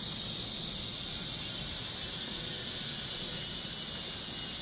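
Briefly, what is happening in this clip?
Steady outdoor background noise.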